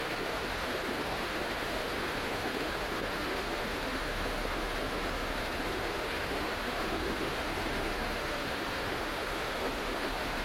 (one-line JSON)
{"title": "南河, Baguali, Nanzhuang Township - On the river bank", "date": "2017-09-15 09:28:00", "description": "stream, On the river bank, Binaural recordings, Sony PCM D100+ Soundman OKM II", "latitude": "24.57", "longitude": "120.98", "altitude": "278", "timezone": "Asia/Taipei"}